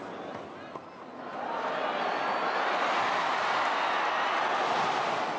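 Large tennis stadium crowd reacting during a long rally, its noise swelling from about one and a half seconds in and staying loud.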